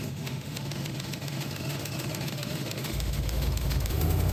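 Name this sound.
car engine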